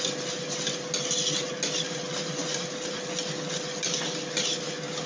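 Wire whisk stirring a thick chocolate cornstarch mixture in an aluminium pot, its wires scraping the pot in repeated uneven strokes, one or two a second. A faint steady hum runs underneath.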